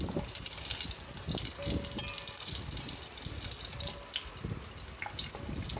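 Onion pieces sizzling in hot oil in a steel pan with a steady hiss, while a wooden spatula stirs them and scrapes against the pan in repeated irregular strokes.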